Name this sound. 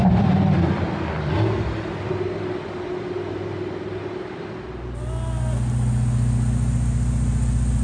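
car engine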